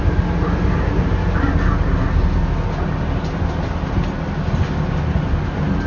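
Scania Citywide LFA city bus heard from inside the passenger cabin: a steady low engine and drivetrain rumble with a constant hum, and light rattles from the cabin. A short squeak comes about two seconds in.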